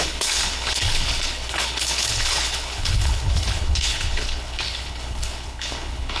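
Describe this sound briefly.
A bow shot.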